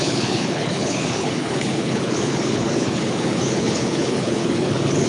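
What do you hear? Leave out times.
Outdoor ambience.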